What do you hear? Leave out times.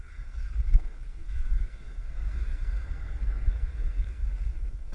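Wind buffeting the camera's microphone while skiing downhill fast.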